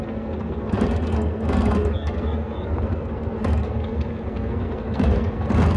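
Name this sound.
excavator engine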